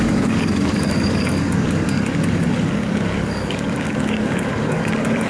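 Street traffic heard from a moving bicycle: a motor vehicle's engine running close by and slowly fading, over a steady road noise, with faint scattered clicks in the second half.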